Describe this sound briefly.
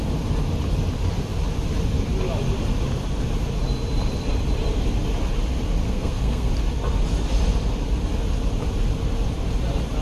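Steady low rumble of an airport terminal's indoor background noise beside moving walkways, with faint voices in the distance.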